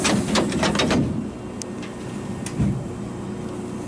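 Sliding passenger doors of a Hankyu commuter train closing: a quick clatter of clicks for about a second, then a single dull thump nearly three seconds in, over a steady low hum from the stopped train.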